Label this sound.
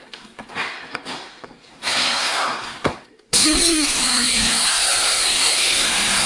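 power tool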